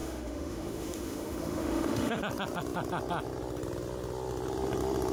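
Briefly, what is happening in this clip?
Chainsaw running hard and cutting, its engine note sagging and recovering under load.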